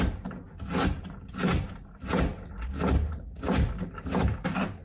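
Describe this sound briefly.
A chef's knife chopping carrots and a white root vegetable on a wooden cutting board.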